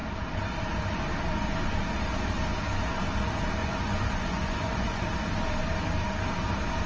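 Batter-coated cabbage rolls deep-frying in a pan of oil, a steady sizzling and bubbling that grows a little louder about half a second in as more rolls go into the oil, over a steady low hum.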